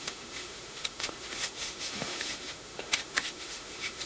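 Nylon webbing strap being handled and slipped onto a metal table-frame bar: light rustling with scattered small clicks and ticks, a few sharper ones a little past three seconds in.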